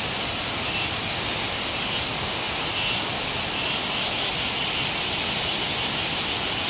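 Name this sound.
rushing water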